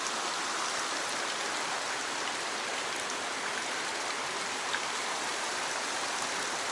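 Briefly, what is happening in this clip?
Steady rush of a fast-flowing stream's current, with a few sharp clicks now and then.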